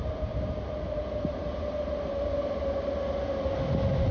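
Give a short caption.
Approaching Alstom Prima II electric locomotive hauling a passenger train: a steady whine from its traction equipment, slowly dropping in pitch, over a low, uneven rumble.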